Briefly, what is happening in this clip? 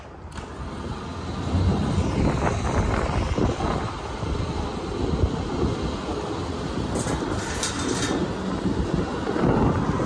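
A stripped, engineless SUV being pulled up steel loading ramps onto a flatbed trailer's diamond-plate deck.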